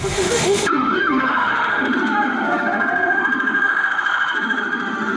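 Emergency-vehicle sirens wailing, with several rising and falling tones overlapping. A short burst of hiss comes just before them, under half a second in.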